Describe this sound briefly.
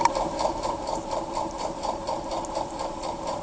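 Compact white domestic electric sewing machine running steadily, the needle going up and down in a fast, even rhythm as it stitches a seam through fabric.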